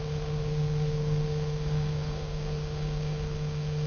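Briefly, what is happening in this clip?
Steady electrical hum: a low tone with a fainter higher one, unchanging throughout.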